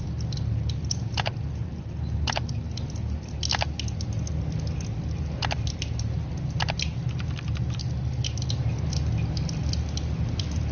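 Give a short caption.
Thin stream of water from an outdoor tap trickling and dripping, with sharp wet clicks and splashes as a cat paws at the stream and laps from it. A steady low rumble runs underneath.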